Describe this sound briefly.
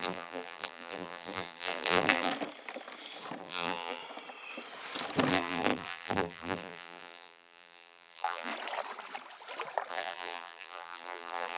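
Kayak paddling: paddle blades dipping and water splashing and dripping in an uneven rhythm.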